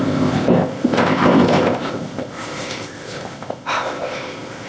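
Wooden scraping and knocks as someone gets up from a table and pushes a chair back, busiest in the first two seconds, with fainter knocks later on.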